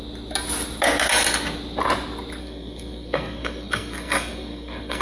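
Light clicks and clatter of hard plastic toy parts being handled: a small luggage tag being fitted into the top compartment of a plastic toy jet. A quick run of clicks comes about half a second in, then single clicks every second or so.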